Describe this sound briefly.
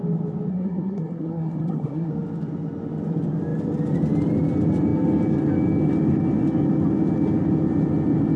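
Jet airliner's engines spooling up for take-off, heard from inside the cabin.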